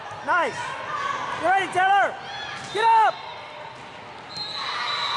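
Several short shouted calls from girls' voices in quick succession during a volleyball rally, each rising and falling in pitch, over gym echo.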